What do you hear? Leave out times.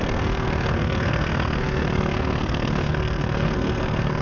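Go-kart engine running at speed on a lap, heard loud from on board the kart.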